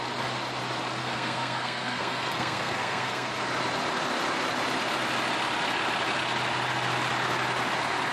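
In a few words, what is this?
fire truck engine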